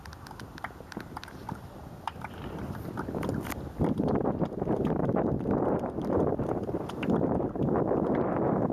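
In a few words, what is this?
wind noise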